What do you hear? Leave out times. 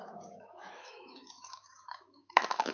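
A person biting and chewing fired clay from a large terracotta matki (clay pot): irregular sharp cracks as pieces snap off, with gritty crunching between the teeth.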